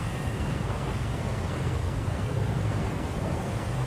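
Steady hum and hiss of street traffic, with an even low engine drone.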